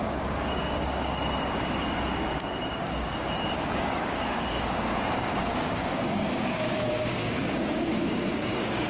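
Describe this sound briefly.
DB Class 642 Desiro diesel multiple unit approaching and passing close by: steady diesel engine running and wheels rumbling on the rails.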